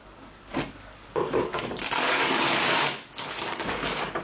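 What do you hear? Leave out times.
A long cardboard shipping box being unpacked by hand: tape cut, flaps opened, and brown kraft packing paper crumpled and pulled out, giving irregular rustling and crinkling.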